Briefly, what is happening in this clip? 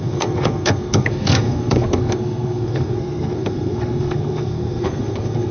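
Socket ratchet wrench clicking in quick runs with short pauses, fastening the steering shaft U-joint to the steering column shaft.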